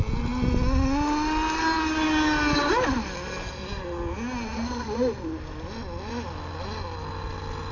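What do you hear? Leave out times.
RC boat's Kyosho GXR28 nitro engine buzzing at speed, its pitch rising and falling as the throttle changes and the boat turns.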